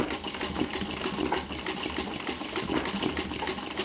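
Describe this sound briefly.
Sewing machine stitching continuously at speed for free-motion embroidery, the needle making a fast, even clatter as the hooped towel is moved by hand.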